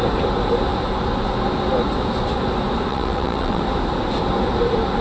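Steady flight-deck noise of an Airbus A300-600 in flight: a constant rush of airflow and engine drone with a faint steady hum running through it.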